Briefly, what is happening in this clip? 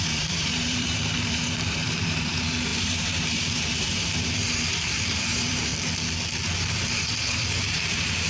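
Stuffed pita-bread pizza pockets sizzling steadily in a frying pan over a low flame.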